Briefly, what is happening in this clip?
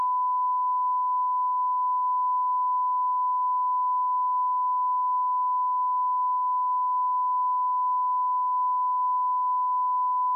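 Continuous 1 kHz sine-wave test tone, the audio line-up signal that goes with a television test card: one steady, unbroken pitch.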